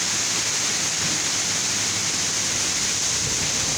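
Heavy downpour of rain, a steady, even rush of noise with no break.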